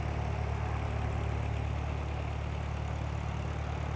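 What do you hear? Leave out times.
Robinson R22 Beta helicopter in flight: a steady drone from its piston engine and two-blade main rotor, unchanging throughout.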